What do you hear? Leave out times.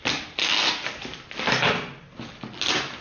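Scissors cutting open a plastic mailer bag.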